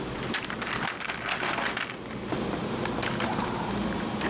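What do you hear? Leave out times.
Bursts of rapid clicking and clattering, hard objects knocking together, with a steady low hum underneath.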